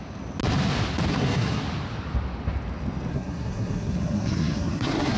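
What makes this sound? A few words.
fireworks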